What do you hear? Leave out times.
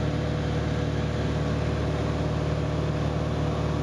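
Steady drone of a light high-wing airplane's piston engine and propeller, heard inside the cabin in cruise.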